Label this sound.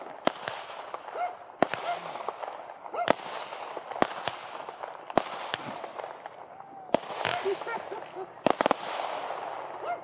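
fireworks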